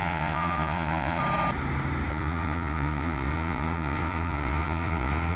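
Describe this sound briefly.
Heavy bulldozer's diesel engine running steadily at a low drone while pushing dirt.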